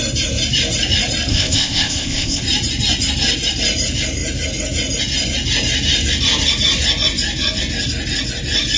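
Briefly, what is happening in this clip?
Carbon-steel Shirogami #2 gyuto blade stroked back and forth on a wet Japanese whetstone.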